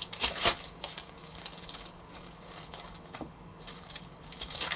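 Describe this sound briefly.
Foil trading-card pack wrappers being torn open and crinkled by hand.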